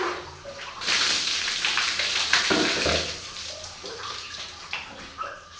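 Water poured from a plastic basin over a bather's head and body, splashing down, loud for about two seconds starting a second in, then dwindling to scattered drips and small splashes.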